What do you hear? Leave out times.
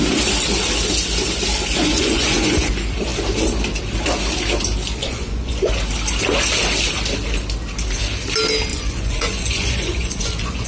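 A hand stirring pakhala (rice soaked in water) in a steel bowl.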